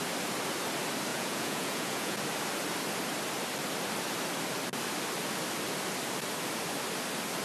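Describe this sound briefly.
Steady static hiss filling the whole track, with several brief dropouts to silence.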